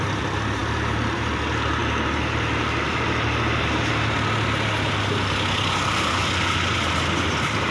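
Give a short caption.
Diesel tractor engine idling steadily.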